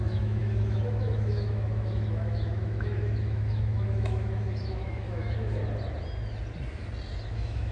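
Outdoor town ambience: a steady low hum like an idling engine, faint distant voices, and birds chirping now and then.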